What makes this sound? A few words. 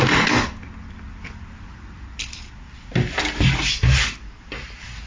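sewing machine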